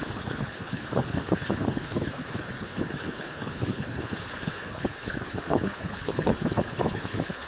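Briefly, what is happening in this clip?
Wind buffeting the phone's microphone over the steady rush of a fast, shallow river.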